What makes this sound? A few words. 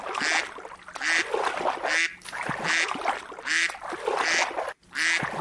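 goose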